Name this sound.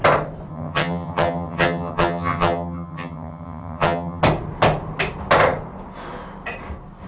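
hammer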